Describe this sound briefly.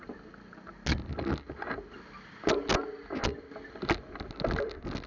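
Street traffic and road noise recorded from a bicycle on the move.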